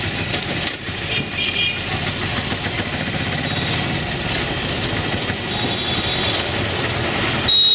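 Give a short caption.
Auto-rickshaw (tuk-tuk) engine running steadily as it drives through street traffic, with a few short high horn beeps from the traffic.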